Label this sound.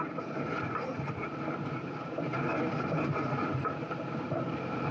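vehicle engine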